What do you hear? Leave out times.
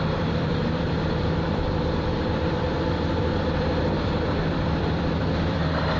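KiHa 40 diesel railcar pulling away under power.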